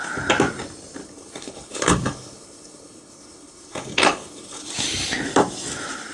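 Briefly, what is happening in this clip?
A thin metal pick scraping and clicking inside a small metal lighter part.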